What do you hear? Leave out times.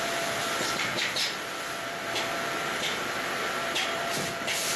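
Woodworking machine with dust extraction running steadily as board strips are fed through it, with frequent short knocks of wood being handled and moved.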